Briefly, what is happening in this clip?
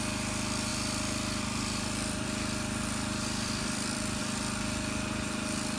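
Electric shearing handpiece running steadily with a fast buzz as its cutters work through llama fleece.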